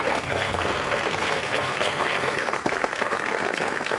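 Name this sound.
applause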